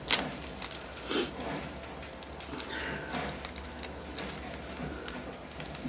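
Hands handling small objects over plastic bags: two sharp clicks near the start, a short breathy swell about a second in, then faint scattered taps and rustles.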